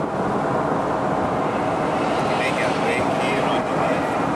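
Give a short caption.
Wind rushing over an open-top convertible and buffeting the microphone, with tyre and road noise, as the car drives along at speed.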